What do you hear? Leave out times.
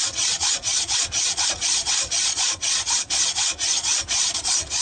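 Hand hacksaw cutting through a steel MT2 Morse taper arbor clamped in a vise, in rapid, even back-and-forth rasping strokes.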